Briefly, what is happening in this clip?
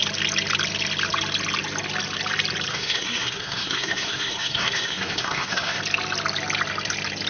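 Water trickling and splashing steadily in a terrarium's pebbled stream, with a steady low hum underneath.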